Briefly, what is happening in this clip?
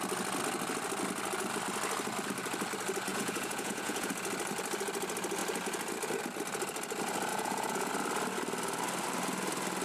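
British Seagull outboard's single-cylinder two-stroke engine running steadily in a test tank, the propeller churning the water.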